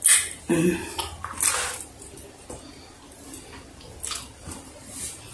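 A single sharp plastic click, then soft handling rustles of a toilet-shaped plastic candy container and lollipop. A short low hum from the eater comes just after the click.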